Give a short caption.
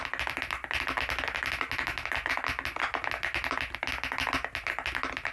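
Keystrokes on a MCHOSE GX87 tenkeyless mechanical keyboard fitted with Vintage White switches: continuous fast typing, a dense stream of crisp clacks with no pauses.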